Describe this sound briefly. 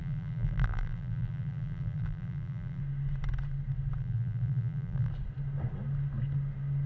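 A car driving on a wet road, heard from inside the cabin: a steady low drone of engine and tyres, with scattered faint ticks.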